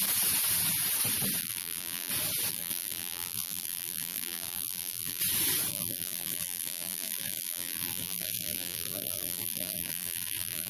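Chicken, apple chunks and chili sizzling steadily in a hot wok as they are stir-fried with a metal spatula.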